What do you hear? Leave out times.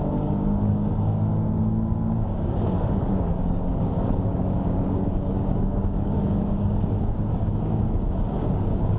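Nissan 370Z's 3.7-litre V6 heard from inside the cabin, driven hard on track.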